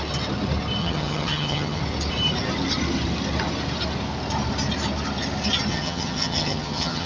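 Steady low hum of engines running at a roadworks site, from road machinery and passing vehicles, with scattered light clatter.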